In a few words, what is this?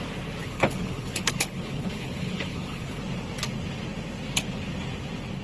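tractor engine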